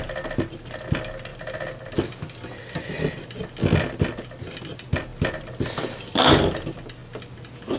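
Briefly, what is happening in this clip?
A scraper tool picking and scratching at the edge of a sticker on a Pioneer DJM-400 mixer's top plate, in short irregular clicks and scrapes.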